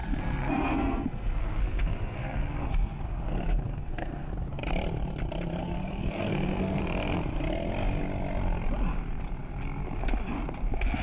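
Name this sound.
dirt bike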